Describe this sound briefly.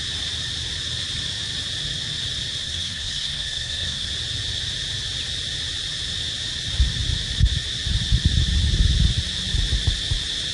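Steady, high-pitched insect chorus drone that does not change.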